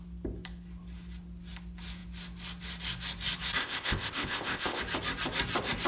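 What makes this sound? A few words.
coping saw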